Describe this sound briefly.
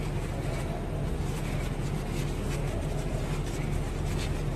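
Fabric rustling and a pencil scratching inside it as a sewn bow tie is turned right side out and its corners pushed out: faint, scattered scratchy ticks over a steady low hum.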